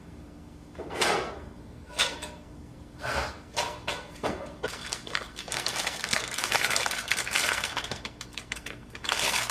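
Kitchen handling noises: a few separate knocks and clatters of things being picked up and set down, then a long run of crackly rustling as a plastic food bag is handled and opened.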